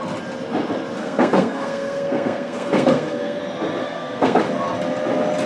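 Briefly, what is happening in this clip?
Onboard running sound of a JR Kyushu BEC819-series DENCHA battery-electric railcar, heard inside the motor car.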